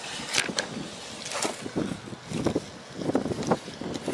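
Gusty wind buffeting the camera microphone outdoors, swelling and dropping irregularly in a steady rushing noise.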